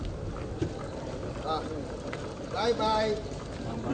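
Outdoor ambience: a steady low rumble with people's voices, one voice louder about three seconds in.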